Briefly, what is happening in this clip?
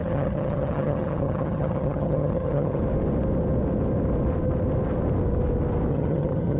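Whine of a 7-inch FPV quadcopter's brushless motors (Emax Eco II 2806.5) and three-blade 7x3.5x3 propellers in steady forward flight, with wind rush.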